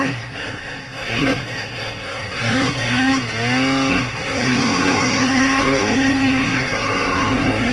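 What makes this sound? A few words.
snowmobile engine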